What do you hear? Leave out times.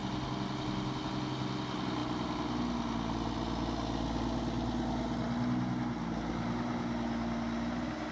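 Schlüter Super 1500 TVL tractor's diesel engine running, its speed shifting a few times.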